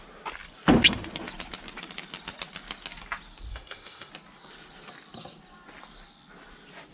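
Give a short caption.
Pigeons taking off and flying, a fast clatter of wingbeats that comes in long runs.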